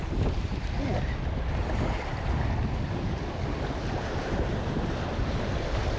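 Wind buffeting the microphone over small waves washing against the jetty rocks, a steady rushing noise.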